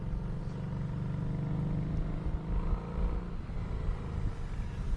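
Harley-Davidson Street 500's V-twin engine running steadily as the motorcycle rides along, with a low rumble underneath.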